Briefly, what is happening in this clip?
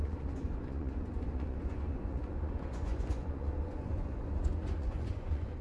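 Interior ride noise aboard a Scania/Higer Fencer F1 battery-electric bus under way: a steady low rumble of tyres and running gear with occasional rattles and clicks.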